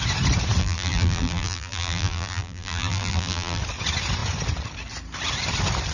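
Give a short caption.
On-board sound of an off-road RC truck driving over rough dirt: its motor and gear train whine at full power, cutting out briefly a few times when the throttle is released, with the tyres scrabbling over the ground.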